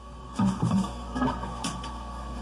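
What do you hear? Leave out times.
A spatula scraping and knocking against a glass mixing bowl of frosting, with scattered clinks and taps of utensils and small items set down on a countertop. Several louder knocks stand out among the light clatter.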